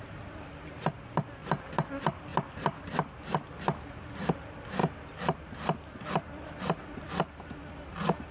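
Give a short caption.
Cleaver blade chopping galangal root on a round wooden chopping block: a few scattered sharp knocks.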